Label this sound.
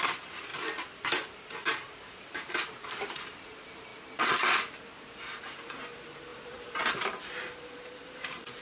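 welding torch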